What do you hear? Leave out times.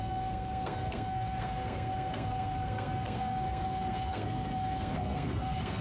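Empty freight flatcars rolling past at close range: a steady rumble with irregular clicks as the wheels cross the rail joints.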